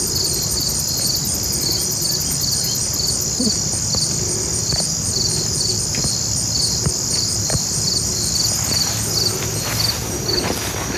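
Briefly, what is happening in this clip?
A steady chorus of insects: a high trill with a regular pulsing chirp repeating over it, and a few faint ticks.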